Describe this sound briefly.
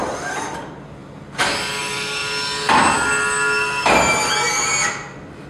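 Ferno iNX powered ambulance stretcher's leg mechanism running as the front legs fold up onto the loading platform.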